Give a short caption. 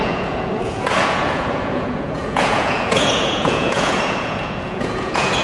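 Badminton rally: rackets striking the shuttlecock back and forth at uneven intervals, with players' shoes squeaking and footsteps thudding on the court, all echoing in a large sports hall.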